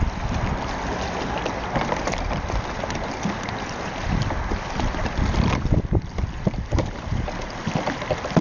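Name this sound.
wind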